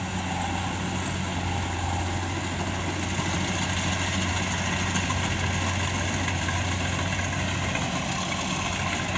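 Rice combine harvester running as it cuts paddy: a steady engine drone with a low hum, under an even wash of machine noise.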